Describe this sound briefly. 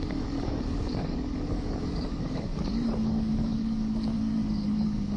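Trail motorbike engine running under way along a rough track.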